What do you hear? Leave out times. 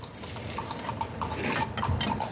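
Metal hand tools and car suspension parts being handled.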